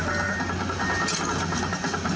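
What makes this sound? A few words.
rooster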